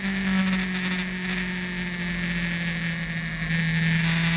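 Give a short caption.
Motorcycle engine heard from the rider's own bike while riding.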